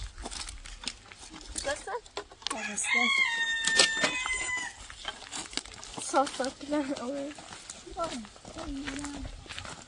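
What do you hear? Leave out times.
Dry firewood branches knocking and clattering as they are pulled from a pile and gathered into armloads.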